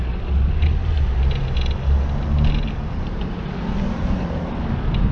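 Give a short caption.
Ride-along sound of a bicycle on a cycle track: wind and road rumble on the microphone, with scattered light clicks and rattles from the bike.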